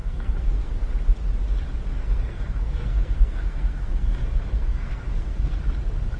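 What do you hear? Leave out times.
Water lapping and trickling against a canoe's hull as it is paddled across a lake, in small irregular splashes, over a steady low rumble.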